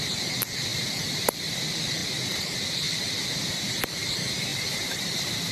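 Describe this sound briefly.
Continuous insect chorus in the surrounding forest, a steady high-pitched drone, with scattered faint clicks.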